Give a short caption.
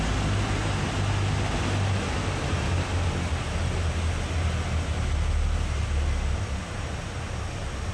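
Rotec R2800 seven-cylinder radial aero engine running on a test stand.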